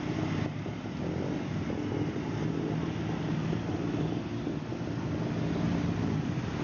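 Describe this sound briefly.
Small motorcycle engine running close by as it rides through city traffic, its pitch rising and falling with speed, with other engines and street noise around it.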